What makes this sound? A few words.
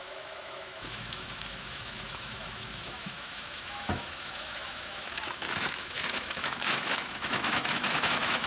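frying pan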